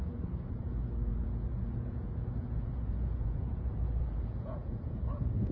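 Wind buffeting the microphone at the waterside, with a steady low engine-like hum for the first few seconds and a few short high calls near the end.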